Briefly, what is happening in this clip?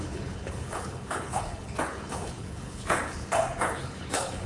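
Table tennis balls clicking against paddles and bouncing on tables, many short sharp ticks at irregular intervals from several tables at once, with people talking in the background.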